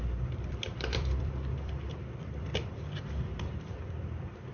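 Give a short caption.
A small cardboard box being opened by hand and a clear plastic tray slid out of it: irregular sharp clicks and crackles of card flaps and plastic, with rubbing and handling noise.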